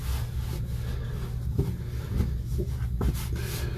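A towel rubbing over a bare, wet forearm to dry it, as faint, scratchy strokes with a few soft ticks, over a steady low hum.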